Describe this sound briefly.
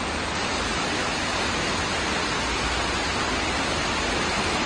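Floodwater from heavy rain rushing fast down a swollen stream channel: a loud, steady noise of moving water.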